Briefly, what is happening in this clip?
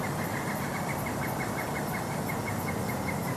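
Insects chirping in woodland, steady repeated high chirps.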